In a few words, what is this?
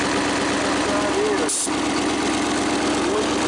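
diesel engine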